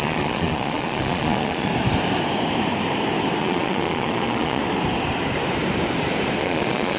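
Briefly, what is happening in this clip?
Rough sea surf: waves breaking and washing up a sandy beach in a steady rush.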